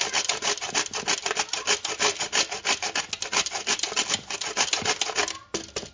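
A beet grated on a flat metal grater over the bowl: quick, even rasping strokes, several a second, that stop about five and a half seconds in.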